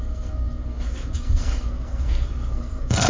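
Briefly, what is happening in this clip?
Room tone with a faint steady hum, broken by scattered soft rustles and clicks.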